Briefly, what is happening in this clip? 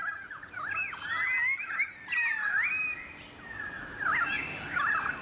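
A chorus of many wild birds calling at once.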